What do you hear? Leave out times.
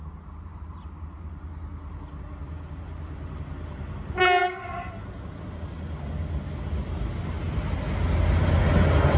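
Rail work train (a Baneservice track machine) approaching.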